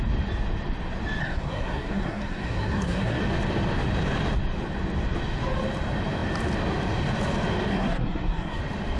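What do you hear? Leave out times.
Loaded coal train's hopper cars rolling along the rails.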